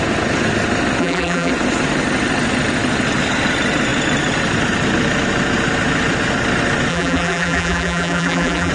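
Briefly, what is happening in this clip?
Vertical CNC wheel-repair lathe running steadily, spinning an alloy wheel while its turning tool cuts across the wheel's face.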